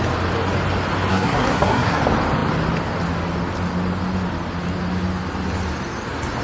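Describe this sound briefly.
A motor vehicle's engine running amid steady road-traffic noise.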